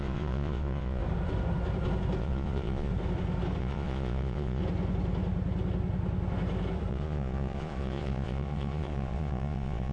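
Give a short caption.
Harley-Davidson Panhead V-twin engine running as the motorcycle is ridden along a road. The carburettor has been newly adjusted. The engine note rises and falls a few times as the throttle opens and closes.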